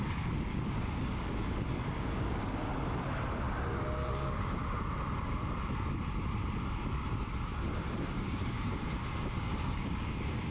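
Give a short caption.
Wind rushing over the microphone of a camera on a bicycle descending at speed: a loud, steady rumble with no break.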